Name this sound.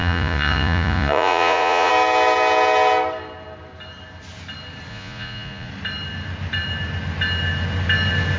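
diesel locomotive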